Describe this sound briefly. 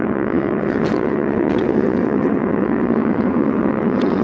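Wind buffeting the microphone: a steady, even rumble.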